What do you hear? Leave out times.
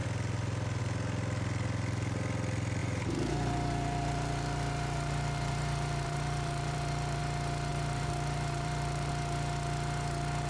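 Small petrol engine running steadily, driving the hydraulic power pack of a fiber optic cable blowing machine, with steady tones over a low rumble.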